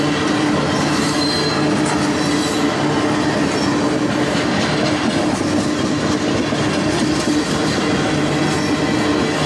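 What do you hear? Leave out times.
Freight cars of a manifest train, covered hoppers and tank cars, rolling past close by: a loud, steady rumble and clatter of steel wheels on the rails.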